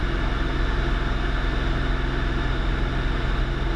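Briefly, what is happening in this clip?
Steady drone of a single-engine light airplane's engine and propeller, heard from inside the cabin in level flight, with no change in pitch or power.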